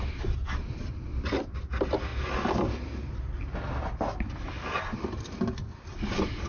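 Hands rubbing and scraping inside a plastic air filter housing while picking out debris: irregular rustles and small clicks, with a louder scrape about two and a half seconds in.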